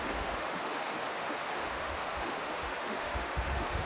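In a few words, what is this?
river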